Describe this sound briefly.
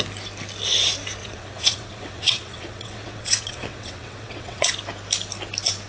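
Close-up mouth sounds of a person chewing smoked pork slowly with lips closed.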